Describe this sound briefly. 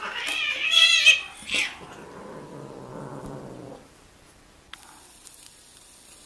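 Domestic cats mating.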